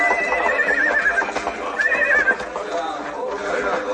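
Horses whinnying twice, each a high wavering cry, the first long and the second shorter about two seconds in, over the shuffle of hooves.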